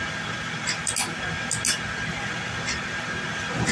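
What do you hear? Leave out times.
Sparse short clicks and knocks as moves are made in a fast online chess game: mouse clicks and the game's piece-move sounds.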